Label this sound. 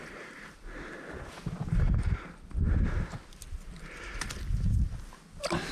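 footsteps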